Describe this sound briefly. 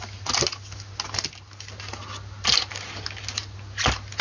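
Foil Magic: The Gathering booster-pack wrappers crinkling and rustling as hands pick up and stack the packs, in short irregular crackles.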